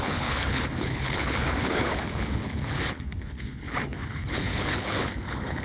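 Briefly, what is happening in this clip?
Footsteps crunching and rustling through dry cut grass and straw, in an irregular crackle, over a steady low rumble of wind on the microphone.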